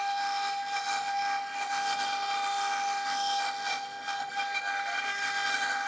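HG-1212 CNC router spindle whining at one steady high pitch as its bit carves a wooden blank turning on the rotary axis, with a hiss of cutting underneath.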